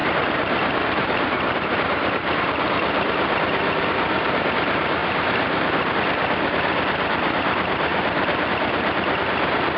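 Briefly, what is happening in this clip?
Motorcycle engine idling steadily close by, a fast even pulsing that holds at one level, with cars passing through the intersection.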